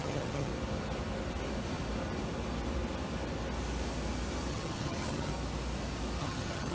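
Steady factory-floor machinery hum and hiss with a low rumble and a faint steady tone, with no punching strikes.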